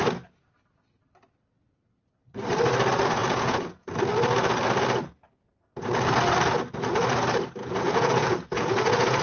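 Overlock machine (serger) sewing a seam, run in bursts under the foot pedal. A short run stops just after the start, and after a pause of about two seconds come a string of runs of about a second each with brief gaps between, the last one stopping at the end.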